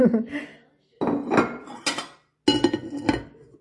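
A porcelain plate knocking and scraping against the inside walls of a ceramic crock as it is fitted down over packed sauerkraut, as a press under a weight. There are several sharp clinks, some with a brief ring.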